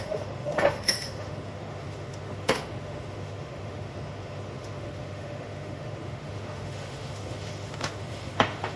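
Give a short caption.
Tomatoes and scrambled egg simmering in liquid in a frying pan, a steady low bubbling hum with a handful of sharp clicks.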